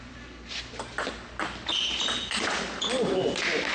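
Table tennis rally: the celluloid ball clicks sharply off the paddles and the table, starting about a second in and repeating roughly every half second. A short vocal shout comes near the end.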